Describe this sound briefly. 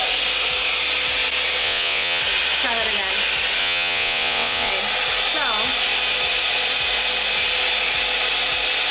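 Revlon One Step Blowout Curls hot-air curling wand running on its medium heat setting: a steady rush of blown air with a high whine from its fan motor, coming on at once and holding level throughout.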